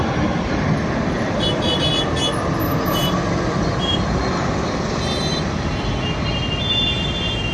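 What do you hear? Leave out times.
Steady loud roar of a passenger jet passing low overhead on its landing approach, over the noise of road traffic. A few thin high tones come and go on top of it.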